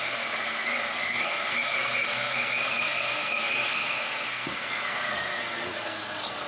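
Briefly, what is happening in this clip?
Aluminum cutting saw's electric motor running with a steady high whine.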